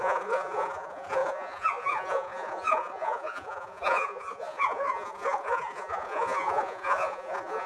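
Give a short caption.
Many dogs in kennel runs barking at once, a continuous overlapping din with no pauses.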